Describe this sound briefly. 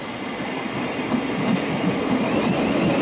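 Thameslink Class 700 (Siemens Desiro City) electric multiple unit arriving slowly at a terminus platform, its wheels clicking over rail joints as the carriages pass.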